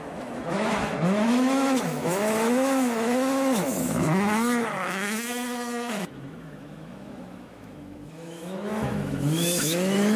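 Rally car engine revving hard, its pitch repeatedly rising and falling with throttle and gear changes, until it cuts off abruptly about six seconds in. After a quieter stretch, another rally car's engine rises as it approaches near the end.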